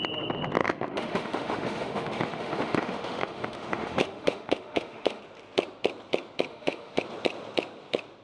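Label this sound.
airsoft gun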